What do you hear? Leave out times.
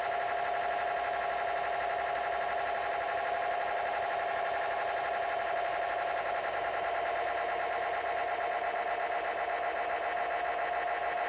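Electric motor and gearbox of a G-scale USA Trains Docksider model locomotive running with its wheels turning on roller stands: a steady whine with a rapid mechanical buzz.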